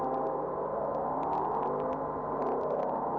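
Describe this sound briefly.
Racing car engines running hard, several at once, their pitch falling and rising as the cars come past. Heard through an old, muffled film soundtrack with crackle.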